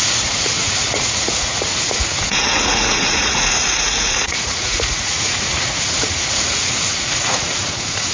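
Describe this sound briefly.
Food sizzling steadily as it fries.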